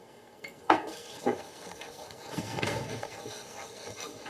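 Metal spoon clinking against the side of a metal karahi about a second in, with a smaller knock soon after, then scraping and stirring through thick, boiling coconut fudge mixture.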